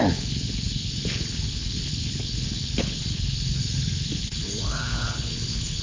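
Steady hiss of a small staked mini-sprinkler spraying water, over a low rumble, with a short rising pitched sound about five seconds in.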